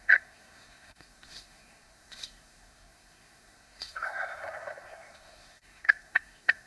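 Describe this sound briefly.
Wild turkey gobblers gobbling repeatedly, about five rattling gobbles, with runs of short sharp calling notes between them.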